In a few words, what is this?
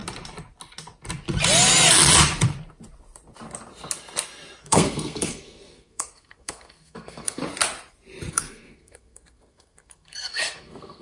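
power screwdriver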